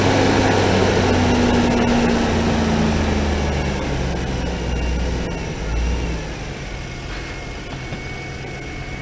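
Nissan Skyline GT-R R32's RB26DETT twin-turbo straight-six idling. Its note is louder and a little higher at first, then sinks slightly and quietens about six seconds in.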